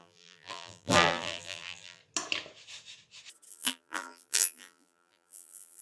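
Stainless steel mixing bowl clanking and scraping several times as dry ingredients (sugar, semolina and flour) are mixed in it, the loudest knock about a second in. Near the end a soft high hiss as the powder is swirled around the bowl.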